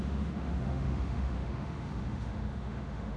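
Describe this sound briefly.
Road traffic on a city street: a steady low rumble of passing cars.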